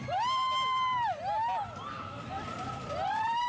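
Riders on a mine-train roller coaster screaming twice, each scream a long cry that rises, holds for about a second and falls away, the second starting about two and a half seconds in, over the low rumble of the train on its track.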